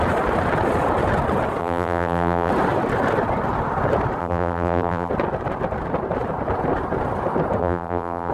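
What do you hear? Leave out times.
Loud, steady rush of wind and road noise from a car driving at speed.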